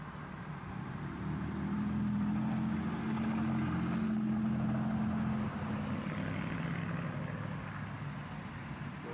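Deep, steady engine hum of a large diesel vehicle, swelling over a few seconds and then easing off. Near the end a higher, steady tone starts abruptly.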